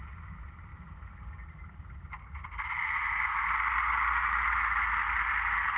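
Experimental dark-ambient soundscape: a steady low drone under a band of filtered hiss. The hiss swells sharply louder about three seconds in, just after a couple of faint clicks.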